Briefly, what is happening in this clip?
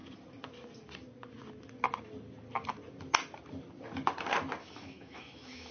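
Clicks and clacks of a clear hard-plastic oil pastel case being handled, its lid knocking and snapping shut.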